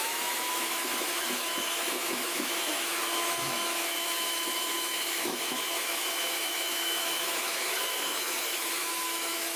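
Handheld 12-volt car vacuum cleaner switched on, its motor whining up to speed and then running steadily with a rush of air as it sucks up scraps of paper. Near the end it is switched off and the whine falls away.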